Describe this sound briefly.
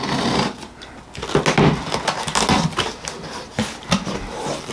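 Cardboard shipping box being opened by hand: packing tape pulled off and cardboard flaps rustling, scraping and folding back.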